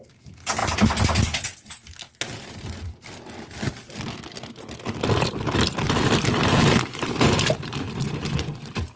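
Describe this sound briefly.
Plastic bag crinkling and rustling as chopped ham is tipped out of it into the pot.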